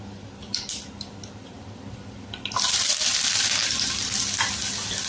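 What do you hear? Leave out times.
Mustard seeds popping now and then in hot coconut oil.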